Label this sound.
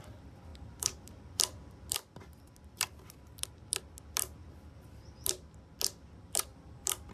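slime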